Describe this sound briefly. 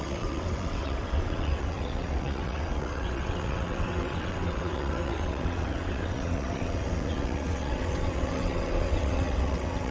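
Motors of a radio-controlled model catamaran ferry running, a faint whine that drifts in pitch, over a steady low rumble.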